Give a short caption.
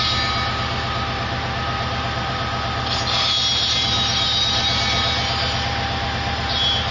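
BNSF diesel locomotives hauling a rock train at slow speed: a steady low engine drone, with thin high squeals of the wheels on the rail and scattered clicks and clanks from the wheels.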